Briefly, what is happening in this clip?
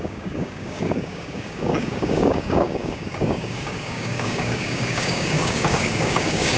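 Maroon coaches of a steam-hauled train rolling slowly over the tracks, wheels clacking irregularly over rail joints and pointwork with a steady rumble.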